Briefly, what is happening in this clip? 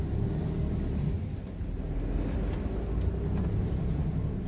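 Truck engine running with a steady low rumble.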